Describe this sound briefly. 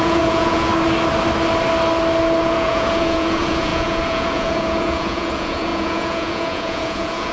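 Union Pacific diesel locomotive at the rear of a freight train passing below and moving away: a steady engine drone with a held hum over rail and wheel rumble, fading gradually as it recedes.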